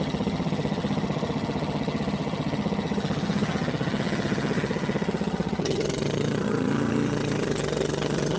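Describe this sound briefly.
Honda HRU216 commercial lawn mower's four-stroke petrol engine running close by.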